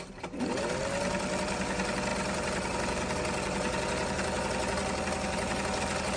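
Sewing machine running: it slows, then speeds up again with a rising whine about half a second in, runs steadily at speed, and stops near the end.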